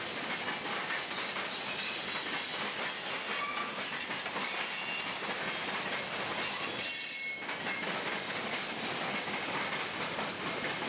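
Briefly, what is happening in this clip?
Union Pacific manifest freight train's mixed cars rolling steadily past: a continuous clatter and rumble of steel wheels on rail. A few brief, faint wheel squeals come through now and then.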